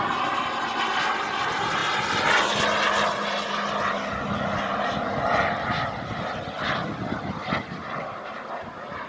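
The I-Jet Black Mamba 140 turbine of a large RC model jet in flight: a continuous rushing jet whine that eases off somewhat in the last few seconds.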